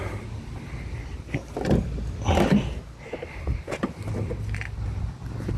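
Latch clicks and a jangle of keys as a Jeep Wrangler's rear swing gate and the lockable Tuffy Security Deck storage box behind it are opened. There are a few sharp clicks, the loudest a little under three seconds in.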